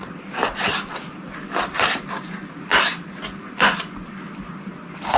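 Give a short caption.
Kitchen knife cutting zander fillet into strips on a plastic cutting board: irregular sharp taps and clicks of the blade striking the board, with a few clinks of the glass bowl the pieces go into.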